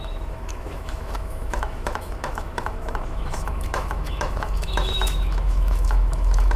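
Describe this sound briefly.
Close-miked chewing of a mouthful of rice and curry, with many small wet clicks and smacks.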